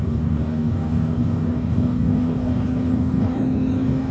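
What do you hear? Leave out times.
On-board sound of a 2002 MCI D4000 coach's Detroit Diesel Series 60 engine pulling the bus along.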